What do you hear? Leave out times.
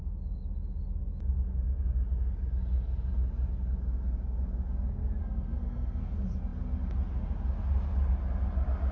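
Idling vehicle engine heard from inside the cab, a steady low rumble.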